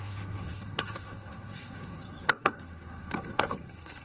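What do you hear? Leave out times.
Pomelo salad being tossed in a stainless steel mixing bowl: the wet fruit pulp rubbing and sliding around the bowl. A few sharp clicks and knocks of the bowl and spoon come through.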